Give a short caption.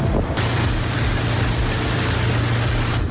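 A ferry's engines droning steadily underway, with wind buffeting the microphone and water rushing along the hull.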